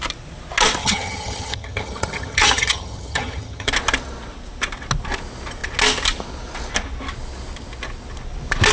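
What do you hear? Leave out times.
Hand staple gun firing staples through small-mesh wire into a wooden trap frame.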